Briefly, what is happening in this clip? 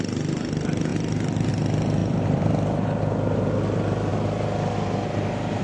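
A small engine running steadily and loud throughout, with a dense, rapid mechanical beat.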